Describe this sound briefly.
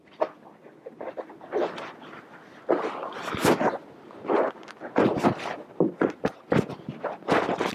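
Cordless drill-driver driving small self-tapping screws into the hardboard edge of an upholstered armrest cover: a few short trigger spurts, the motor rising in pitch.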